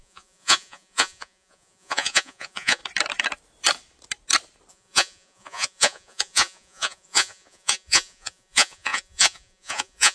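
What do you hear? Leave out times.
A pair of deer antlers rattled together as a hunting call.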